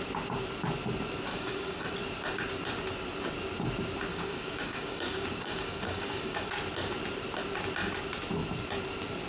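Scattered, irregular small clicks and taps of plastic cable plugs being handled and connected at the back of a Humminbird 1198 fish finder head unit, over a faint steady hum.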